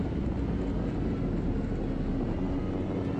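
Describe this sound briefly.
Mini jet boat's 1053cc Yamaha four-stroke engine and jet drive running steadily under way, loud and even, with a dense rushing noise over the engine note.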